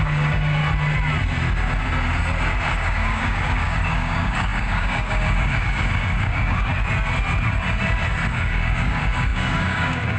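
Live rock band playing loudly through a concert PA, heard from the crowd, bass-heavy and without a break.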